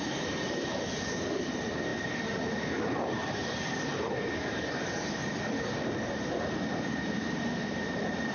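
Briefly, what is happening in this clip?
Jet engines of Navy fighters, an F-14 Tomcat and F/A-18 Hornets, running at taxi power: a loud, steady roar with a steady high whine over it.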